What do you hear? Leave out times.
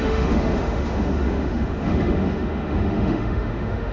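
Alstom Citadis tram of line T3b accelerating past at close range: its electric traction motors give a whine that rises in pitch as it picks up speed, over a low rolling rumble.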